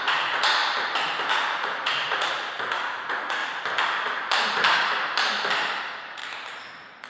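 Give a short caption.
Table tennis ball being hit back and forth in a warm-up rally: quick ping-pong clicks of the ball off rackets and table. The clicks come in two long runs, each starting suddenly and fading out.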